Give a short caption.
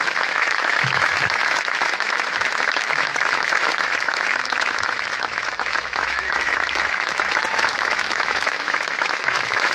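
Audience applauding steadily, a dense, even clapping that holds at the same level throughout.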